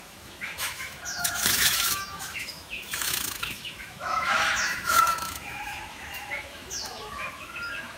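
Red-whiskered bulbul bathing in a shallow water tray, fluttering its wings and splashing in three or four short flurries. Faint bird chirps in the background.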